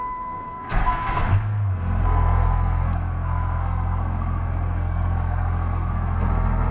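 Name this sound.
diesel engine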